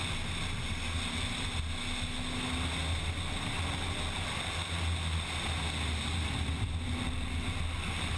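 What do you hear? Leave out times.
Steady wind rush over a hood-mounted camera's microphone as a car runs at speed, with a low rumble from the car underneath that swells and eases.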